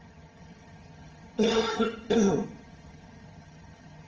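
A man coughs twice close to the microphone, about one and a half seconds in. The two short coughs are about two-thirds of a second apart.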